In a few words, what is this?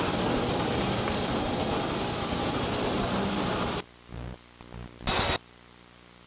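insect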